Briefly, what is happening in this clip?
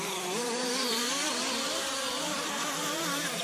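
Several radio-controlled short course trucks racing, their motors overlapping, each rising and falling in pitch as they accelerate and brake around the track.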